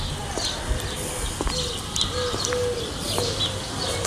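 Small birds chirping, with a pigeon cooing in a run of short, low notes through the middle.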